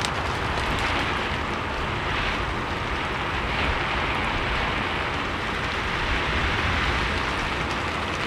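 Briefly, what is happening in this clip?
Rain falling on a rooftop.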